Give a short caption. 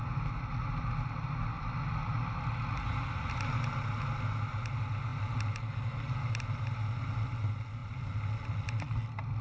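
Wind buffeting the microphone of a handlebar-mounted action camera on a road bike at descending speed, a loud steady low rush with a few faint ticks.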